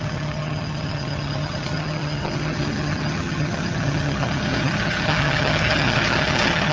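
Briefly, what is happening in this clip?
Case four-cylinder diesel engine of a skid steer idling steadily.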